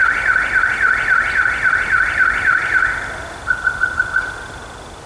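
A high warbling tone repeating about five times a second with machine-like regularity, like an alarm; about three and a half seconds in it changes to shorter, quicker beeps, then stops.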